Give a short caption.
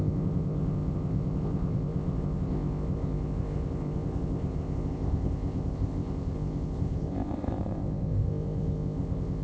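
BMW R1200 GSA's boxer-twin engine running under way, a steady engine note.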